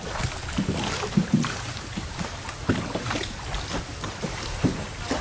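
Small wooden rowboats being rowed through muddy canal water: oars splashing and knocking irregularly over a steady wash of water.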